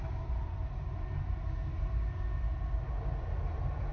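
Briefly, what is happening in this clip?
Dubai Metro train running at speed on an elevated track, heard from inside the front car: a steady deep rumble with a whine that wavers in pitch over it.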